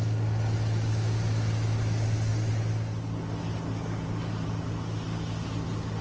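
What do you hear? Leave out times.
Fire apparatus engine running steadily as a loud, even low drone, with the hiss of a hose stream spraying water onto a smoldering mulch pile.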